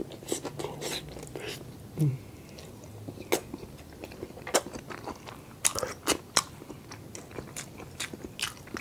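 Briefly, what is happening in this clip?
Close-miked eating of roast chicken: biting and chewing, with many irregular wet mouth clicks and smacks.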